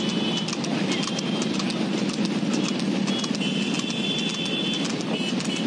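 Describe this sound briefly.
Motorcycles running alongside a water buffalo galloping with a cart: a steady engine and road noise, with the buffalo's hoofbeats and the cart's clatter. Short high-pitched tones sound several times.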